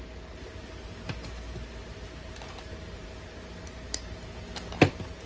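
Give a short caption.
A few light clicks and taps from a small plastic hand tool being handled.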